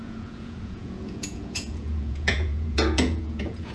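Hand ratchet, extension and socket clinking and tapping against metal, about six sharp metallic clicks at uneven intervals, as the socket is fitted up onto a starter-motor mounting nut.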